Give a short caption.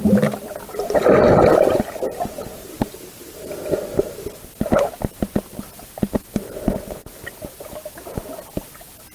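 Muffled underwater rumbling and gurgling picked up through a submerged camera housing as a snorkeler swims over seagrass.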